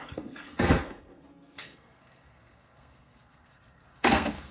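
A cat clawing at a printed sack hung on a wall: rustling, then a loud bang about half a second in as it pulls at it. Near the end another single loud bang.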